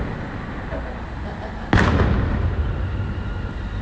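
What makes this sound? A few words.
fireworks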